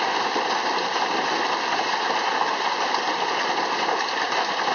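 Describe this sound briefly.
Heavy hailstorm: a loud, steady, dense clatter of countless hailstones striking at once, with no let-up.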